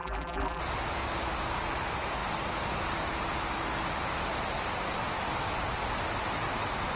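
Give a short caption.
Steady rush of wind buffeting a camera mounted outside on the wing strut of a Maule M5-180C in flight.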